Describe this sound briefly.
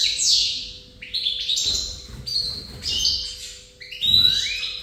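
Canaries and European goldfinches singing and chirping: quick twittering phrases of rising and falling notes, repeated several times, over a faint steady hum.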